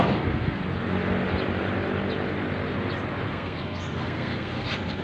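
Steady outdoor background with a low hum, a single knock just after the start, and a few faint bird chirps about four to five seconds in.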